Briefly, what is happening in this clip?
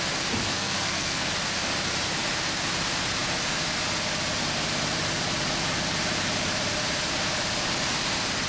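Vertical form-fill-seal packaging machine running: a steady, even hiss with a faint hum and a few faint clicks.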